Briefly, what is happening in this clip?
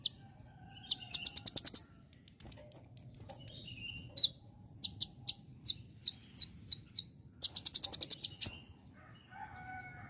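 Male black sunbird (kolibri ninja) singing.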